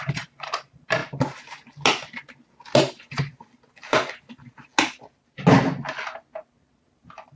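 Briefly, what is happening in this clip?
Hockey card box being opened and handled on a glass counter, the cards inside in clear plastic holders: a stream of irregular clicks, taps and rustles of cardboard and plastic.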